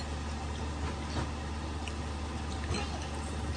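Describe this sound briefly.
Steady low hum of room tone with a few faint clicks of dishes and cutlery.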